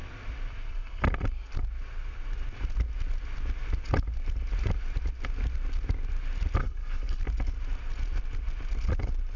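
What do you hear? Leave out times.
Wind buffeting a helmet-mounted microphone as a mountain bike descends a dirt singletrack, with scattered clicks and knocks from the bike jolting over the trail.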